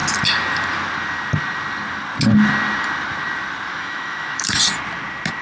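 A handful of separate computer mouse clicks, with a short cluster about four and a half seconds in, over faint background hiss.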